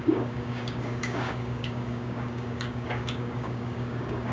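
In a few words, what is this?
swallowing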